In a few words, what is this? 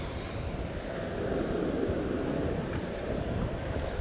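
wind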